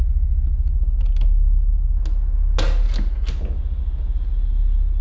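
Steady low hum under a few sharp clicks and knocks, the loudest about two and a half seconds in, then a faint high creak as a closet door is eased open.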